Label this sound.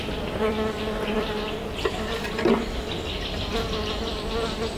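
insect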